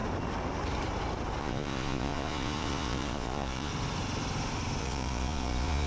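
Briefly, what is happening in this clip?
A Honda CT125 Hunter Cub being ridden: steady wind rush on the microphone over its single-cylinder engine running.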